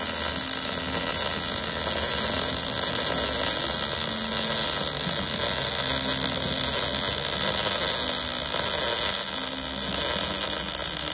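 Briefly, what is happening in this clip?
MIG welding arc laying a bead on steel, a steady unbroken sizzling hiss with a faint hum under it.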